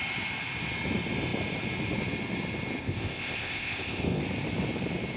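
Evaporator blower motor with twin squirrel-cage fans running on battery power after a repair: a steady rush of air with a steady high whine.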